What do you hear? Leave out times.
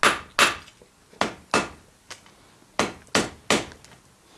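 Hand hammer striking a red-hot wrought iron strap on an anvil.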